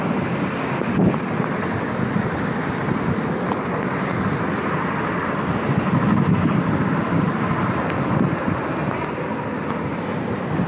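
Typhoon-force wind and heavy rain: a steady roar with a few brief knocks.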